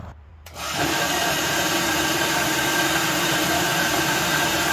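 Porter-Cable 7724 PortaBand portable metal band saw starting up about a second in and running at a steady speed, a motor and blade sound held even throughout.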